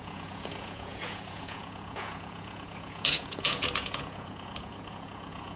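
Metal vernier caliper being handled and repositioned on a steel hub spindle: a few short clicks and scrapes about three to four seconds in, over a faint low hum.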